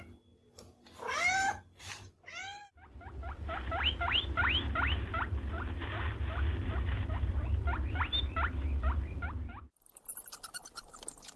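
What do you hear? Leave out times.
A kitten meowing three short times.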